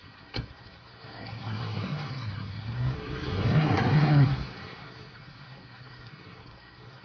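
Small outboard motor on an aluminium tinny starting about a second in. It runs louder for a few seconds, then eases back to a lower steady running note as the boat moves off.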